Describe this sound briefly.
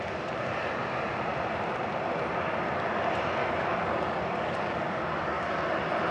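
Boeing 737 airliner's jet engines running as it rolls out along a wet runway after touchdown.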